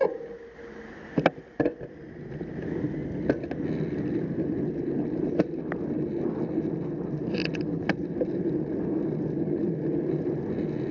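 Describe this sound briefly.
Wind and road noise from a road bike riding on wet tarmac, picked up by a handlebar-mounted camera: a steady rushing with scattered sharp clicks and rattles as the bike goes over the road surface.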